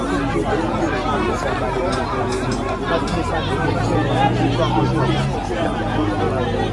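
Many people talking at once: overlapping outdoor chatter, with no single voice standing out.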